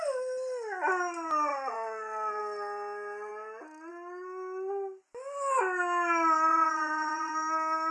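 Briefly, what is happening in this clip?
Young male Curly Coated Retriever howling: two long howls with a brief break between them, the first sliding down in pitch.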